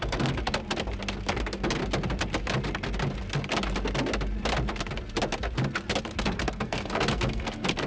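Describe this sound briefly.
Heavy rain and hail pelting the car's roof and windshield, heard from inside the car: a loud, dense, unbroken clatter of impacts.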